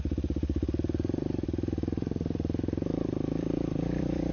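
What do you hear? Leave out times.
2011 Husqvarna TE 449's single-cylinder four-stroke engine running while the dirt bike is ridden, its pitch rising and falling with the throttle and briefly dipping several times as the throttle is rolled off.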